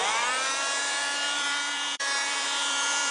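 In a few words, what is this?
bone saw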